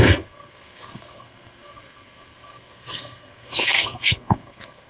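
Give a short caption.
Soft clay being worked by hand on a work table while a coil is rolled.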